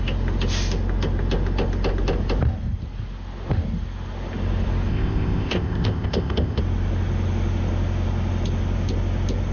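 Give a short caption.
Diesel truck engine idling steadily, over which a hammer strikes the broken driveshaft stub at the differential in quick runs of sharp metallic taps, with a few louder single hits.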